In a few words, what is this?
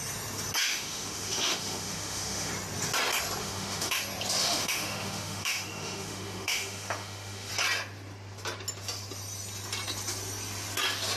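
metal shear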